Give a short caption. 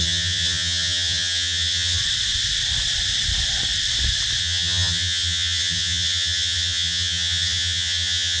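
Insect chorus droning steadily at a high pitch, over a low rumble with many soft thumps.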